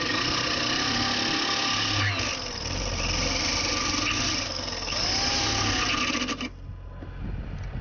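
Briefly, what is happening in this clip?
Power drill boring pilot holes, its motor whine rising and falling in pitch as the trigger is worked and the bit cuts.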